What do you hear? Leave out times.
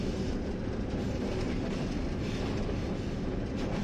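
Diesel-electric locomotive running along the line, heard from its cab: a steady engine drone with the wheels clicking over rail joints, and a few brief higher-pitched passages.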